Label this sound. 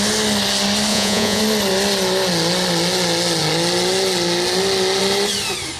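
tractor engine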